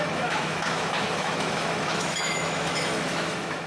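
Work-site ambience: a steady low hum with scattered knocks and clanks and brief snatches of voices, fading out near the end.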